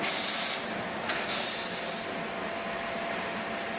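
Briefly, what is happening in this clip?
Machinery of a plastic pipe production line running with a steady hum and several fixed whining tones.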